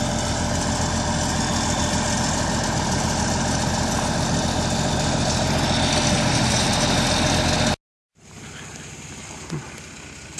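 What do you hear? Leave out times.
A truck engine idling steadily.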